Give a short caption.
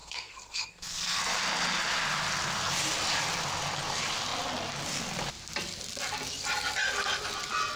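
A spoon clinks rapidly against a small steel cup as egg is beaten.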